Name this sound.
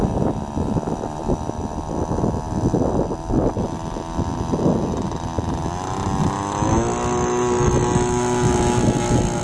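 model aircraft engine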